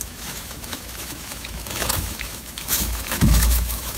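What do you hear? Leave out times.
Puppies' paws pattering and scrabbling over crinkling plastic-backed puppy pads.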